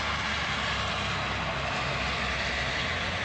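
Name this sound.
traffic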